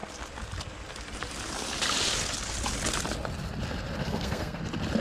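Canyon Spectral:ON 6.0 electric mountain bike riding fast along a dirt singletrack: wind buffeting the GoPro Hero7 microphone over the tyres rolling on dirt and twigs, with small rattles and clicks from the bike. The rumble builds as the speed rises, with a brief hissing rush about two seconds in.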